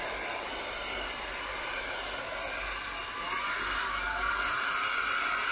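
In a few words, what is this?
hair dryer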